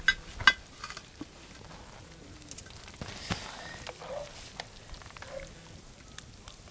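Serving spoon clinking on a cast-iron Dutch oven as beans are scooped out onto a plastic plate, with a few sharp clicks about half a second in and scattered smaller ticks over faint crackling noise.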